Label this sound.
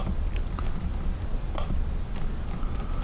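computer keyboard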